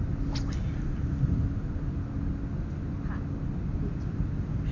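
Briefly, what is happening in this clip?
Yamaha outboard motor on a small fishing boat running steadily at low speed, a low rumble with a steady hum, with a few light knocks scattered through.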